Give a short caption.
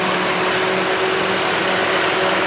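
Self-propelled forage harvester chopping maize and blowing the chopped silage into a tractor-drawn trailer: a steady machine whine over a dense rushing noise, growing gradually louder as the machines draw closer.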